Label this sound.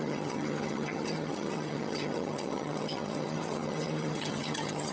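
wheel nuts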